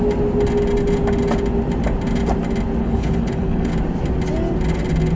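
Airbus A321 cabin while taxiing: the jet engines at idle give a steady low rumble with a steady hum above it, and a few light clicks and knocks come through the airframe as the aircraft rolls.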